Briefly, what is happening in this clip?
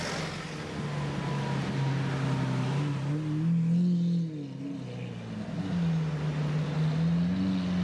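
Lamborghini Aventador's naturally aspirated V12 engine running, its note rising and falling as the revs climb and drop again and again.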